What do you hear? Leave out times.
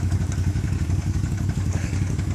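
An ATV engine running steadily at a constant speed, a low even hum with no revving.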